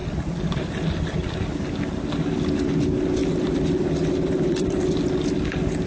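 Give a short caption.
Bicycle rolling along a paved trail: steady tyre and wind rumble.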